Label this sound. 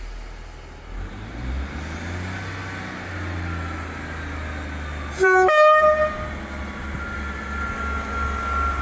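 diesel train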